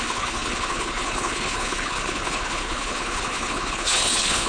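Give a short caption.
Swaraj 744 FE tractor's three-cylinder diesel engine running steadily.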